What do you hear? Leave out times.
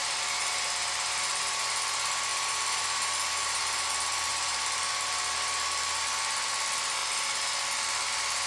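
Home-movie film projector running: a steady motor whir with a constant high tone and low hum.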